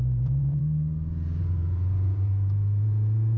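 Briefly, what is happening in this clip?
Honda S2000's four-cylinder VTEC engine running under way, heard from inside the cabin. Its note dips in pitch and climbs again a few times as the car is driven.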